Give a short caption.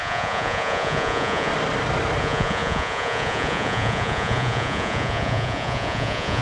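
Diesel engine of a 2013 International ProStar semi tractor idling.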